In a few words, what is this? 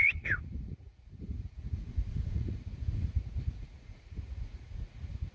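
whistle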